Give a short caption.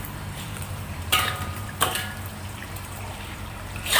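Metal spatula scraping and knocking against a wok while stirring chicken pieces into a thick chilli sauce.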